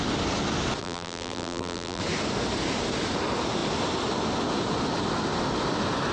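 Ocean surf washing up on a beach, with wind buffeting the microphone. Louder in the first second, it drops suddenly to a steady wash.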